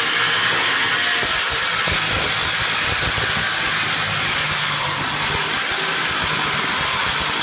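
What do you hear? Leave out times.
Skilsaw circular saw cutting through an aluminum outboard engine bracket, running loud and steady under load.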